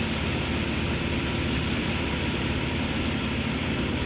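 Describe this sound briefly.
Motorcycle engine running steadily while riding, with wind and road noise.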